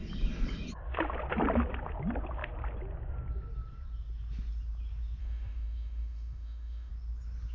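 Creek water splashing and sloshing for about two seconds, then settling into a steady low rumble.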